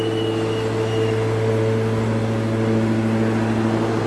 Berlin Wall of Sound, Steinstuecken 120909